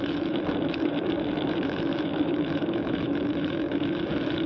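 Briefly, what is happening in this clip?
Steady wind and road noise on a bicycle-mounted camera as the bike rolls along a road at about 30 km/h: an even, unbroken drone with a low hum running through it.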